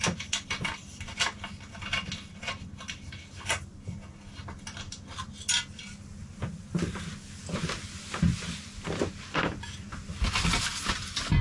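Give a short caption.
Small irregular metal clicks, clinks and rattles of hand tools and screws as a motorcycle windshield is unbolted by hand.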